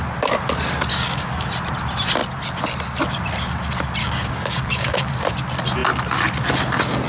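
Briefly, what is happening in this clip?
Skateboard with a bicycle inner tube strapped around the deck being handled and stood on, giving scattered sharp clicks and knocks on asphalt over a steady low rumble.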